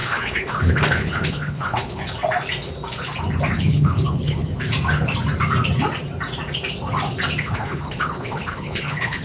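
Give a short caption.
Water sounds.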